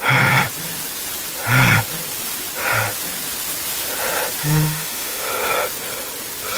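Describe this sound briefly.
A person breathing heavily.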